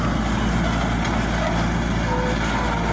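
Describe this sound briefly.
Kubota tractor's diesel engine running steadily.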